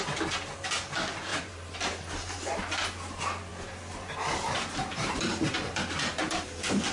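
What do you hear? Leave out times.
Chocolate Labrador moving under hands laid on her coat: scattered short rustles and clicks, over a faint low steady hum.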